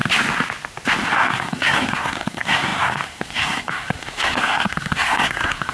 Crispy snow footsteps-01
Steps on crisp snow on a quiet night outside the city. Stereo.
crisp, crunch, foot, footstep, footsteps, quiet, slow, snow, sound-design, step, steps, walk, walking